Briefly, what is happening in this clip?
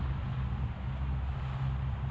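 A 70-horsepower outboard motor running steadily at cruising speed, with water rushing in the wake.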